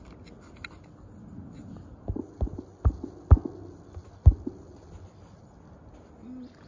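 A handful of dull, low thumps at uneven intervals over a faint steady outdoor hiss, clustered in the middle of the clip, the loudest about three and four seconds in.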